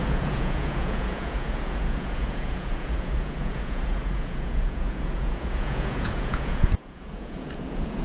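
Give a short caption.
Steady rush of wind and sea water from the deck of a cruise ship under way, with low wind buffeting on the microphone and a couple of short thumps.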